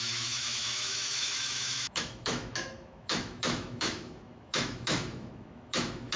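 Angle grinder cutting into steel angle iron: a steady high hiss over the motor's hum, stopping abruptly about two seconds in. Then about ten sharp knocks on the notched steel, each ringing briefly, coming in twos and threes.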